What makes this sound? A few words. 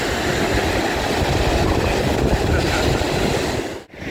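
wind and surf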